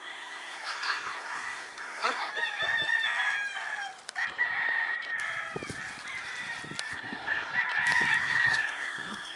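Chickens clucking and a rooster crowing, several drawn-out calls one after another.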